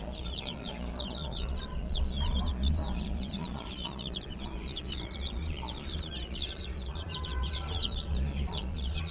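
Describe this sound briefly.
A brood of Aseel chicks peeping without a break: a dense stream of high, short, downward-sliding chirps.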